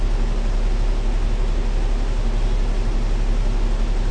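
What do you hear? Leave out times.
Diesel engine of a KMB Alexander Dennis Enviro500 MMC double-decker bus idling steadily while the bus stands still, heard from inside the cabin as an even low hum and rumble.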